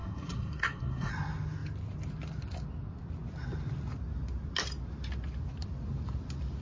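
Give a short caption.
Sharp plastic clicks and a short scrape as a flathead screwdriver pries the locking tab of a wiring-harness connector and the connector is pulled apart: three distinct clicks.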